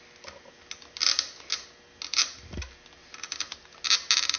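Loose right-hand handlebar on a Harley-Davidson Sportster 48 clicking and clunking in short rattly bursts as the grip is worked back and forth by hand. The joint inside the bar, where it steps down from 1¼ inch to 1 inch, has worked loose again after being drilled and MIG-welded; the owner is unsure whether the weld itself broke.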